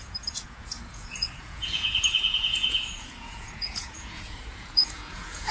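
Small birds chirping in park trees: scattered short, high chirps, with a fast trill of rapid repeated notes about one and a half seconds in that lasts a little over a second and is the loudest part.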